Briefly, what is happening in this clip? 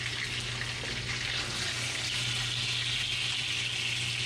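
Salmon and mahi-mahi pieces frying in a skillet of olive oil, butter and garlic.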